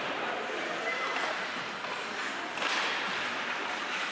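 Gymnasium game noise: indistinct voices and crowd chatter echoing in a large hall, with a louder surge of noise about three seconds in and an occasional thud.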